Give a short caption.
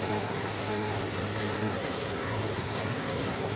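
An Elgin ESS-1448 decanter centrifuge and its solids discharge screw conveyor running, a loud, steady machine hum with several held tones.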